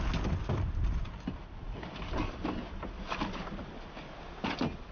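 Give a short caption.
Handling noise from an old surf fishing rod and reel.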